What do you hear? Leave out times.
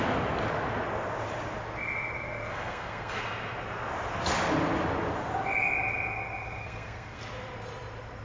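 Ice hockey game in an arena: steady rink noise with scattered sharp clacks and knocks of sticks, puck and skates.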